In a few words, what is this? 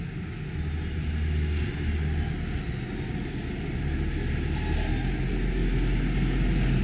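engine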